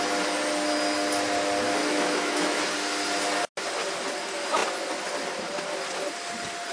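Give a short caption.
Shark upright vacuum cleaner switched on.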